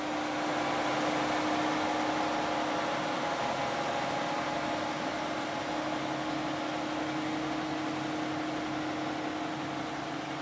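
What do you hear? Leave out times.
Diesel engine of a large tracked tractor running steadily under load while it pulls an ejector scraper cutting through soft, swampy ground.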